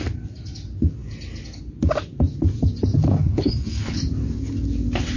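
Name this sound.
wire cage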